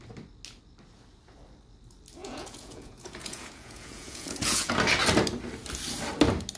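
Handling noise: a few faint clicks, then rustling and scraping that grows louder in the second half and ends in a sharp knock.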